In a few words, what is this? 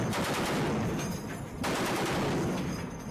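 machine gun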